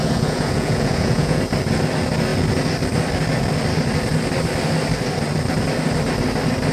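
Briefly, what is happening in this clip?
Handheld kitchen blowtorch flame hissing steadily while caramelizing the sugar topping on a custard.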